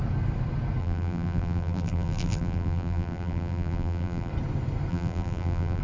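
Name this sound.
diesel engine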